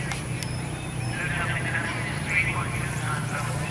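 People talking in the distance over a steady low mechanical hum.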